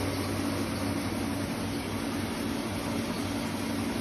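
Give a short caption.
Heavy-duty wheat cleaning and grinding machine running with a steady mechanical noise.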